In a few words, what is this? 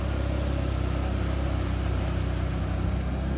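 ATV engine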